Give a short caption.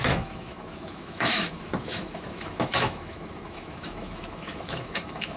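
Kitchen knife slicing through carrot onto a cutting board.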